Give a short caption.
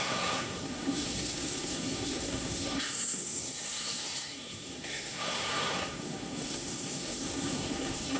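20 kW fiber laser cutter cutting thick carbon steel: a steady loud hiss of the cutting jet.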